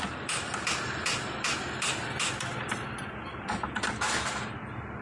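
Hand socket ratchet clicking in quick uneven runs, several clicks a second, as bolts on the hybrid battery unit are undone.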